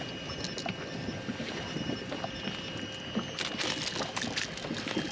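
Water lapping against the hull of a small inflatable boat, with light wind, and a cluster of sharp clicks and taps about three and a half seconds in.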